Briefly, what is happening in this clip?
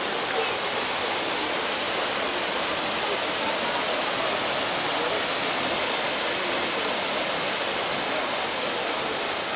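Double Waterfall: a steady rush of water pouring down a wide stepped rock cascade.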